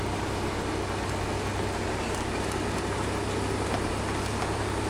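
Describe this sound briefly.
Steady low rumble of a car's engine and tyres heard from inside the cabin while it drives along.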